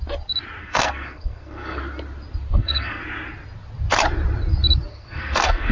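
Handling noise of a hand-held camera being moved while walking: three sharp clicks, about a second in, near four seconds and again just before the end, with soft rustling and a low rumble between them.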